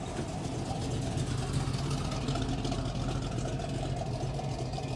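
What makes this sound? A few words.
car engine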